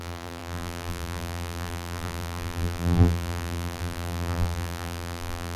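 Steady background hiss of stream audio, with a faint muffled low sound about three seconds in and another weaker one shortly after.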